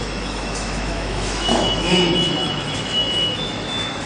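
Steady background hiss of a classroom recording with a low electrical hum that stops about two and a half seconds in, and faint murmuring voices about halfway.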